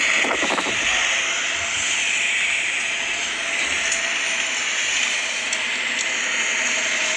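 Steady in-cabin noise of a moving car: an even hiss of tyres and engine with a faint low hum.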